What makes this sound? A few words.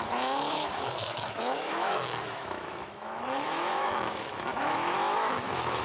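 sports car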